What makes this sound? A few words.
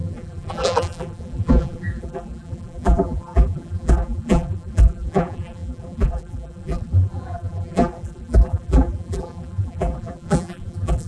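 spoon and bowl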